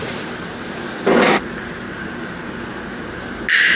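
Two brief handling noises of hands and a hand tool working in a motorcycle's stripped tail section: a short scuff about a second in, then a sharper, higher one near the end.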